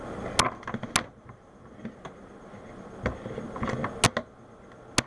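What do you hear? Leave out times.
An older-model plastic Rubik's Cube being handled and its layers twisted, with rustling and several sharp plastic clicks spread through.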